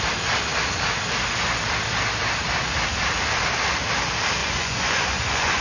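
Steady hiss of a fine water spray from a hose shower nozzle, falling on the owl and the wet pavement.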